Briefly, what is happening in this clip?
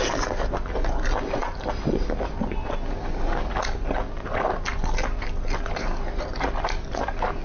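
Close-miked eating of sticky braised meat: biting and chewing with many small wet clicks and smacks of the mouth.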